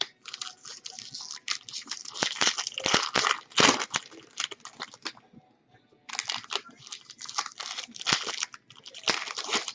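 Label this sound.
foil wrapper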